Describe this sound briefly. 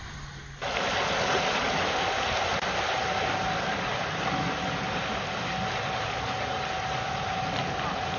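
Small boat under way on an outboard motor.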